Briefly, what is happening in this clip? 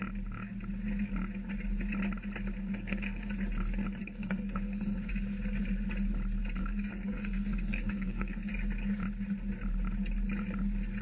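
Cyclone no-till manure injector in operation, its toothed 24-inch coulter blade cutting through soil and corn stubble up close, over a steady machine drone and constant clatter.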